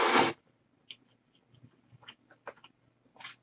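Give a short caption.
Close-miked eating of instant udon noodles and cubed radish kimchi.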